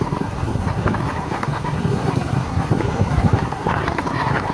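Low, uneven rumble of wind buffeting the microphone while riding along a road, with a patch of crackling rattle from about three and a half seconds in.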